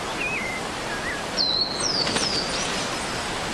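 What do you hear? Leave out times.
Forest ambience.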